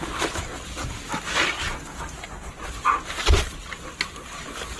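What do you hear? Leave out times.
A dog panting and sniffing close by, over soft rustling and scraping in dry leaves and soil.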